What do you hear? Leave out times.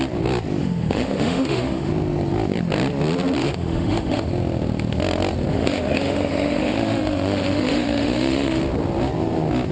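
Sport ATV engine revving hard and easing off again and again as it is ridden around a motocross track, its pitch rising and falling with the throttle and gear changes, heard from on board.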